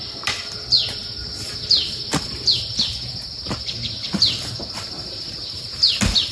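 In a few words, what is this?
hoe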